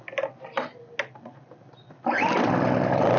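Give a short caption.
A few light clicks.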